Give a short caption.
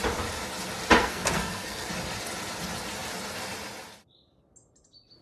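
Fritters deep-frying in hot oil in a cast-iron karahi, a steady sizzle, with metal tongs knocking against the pan a few times.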